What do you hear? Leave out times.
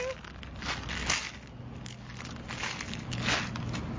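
Dry cat kibble rattling in irregular bursts as it is shaken out of a plastic bottle into a tin bowl.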